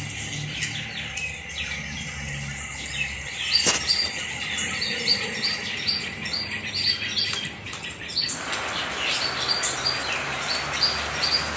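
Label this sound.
birds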